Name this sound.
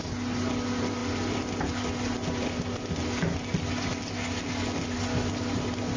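appliance fan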